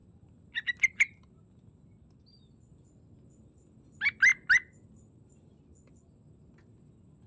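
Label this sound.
bulbul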